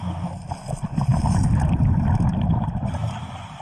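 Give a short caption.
Underwater scuba sounds picked up by a submerged camera: a rumbling, gurgling haze with bursts of hiss, typical of regulator breathing and exhaust bubbles.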